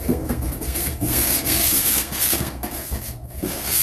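Cardboard box and packing material being rubbed and scraped by hand, an uneven rustling with a louder scrape near the end as packing is pulled out of the box.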